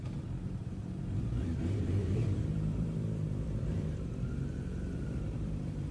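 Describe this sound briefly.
Suzuki Bandit's inline four-cylinder engine running at low revs, heard from the rider's seat, swelling louder a few times as the throttle is opened to pull away and ride slowly.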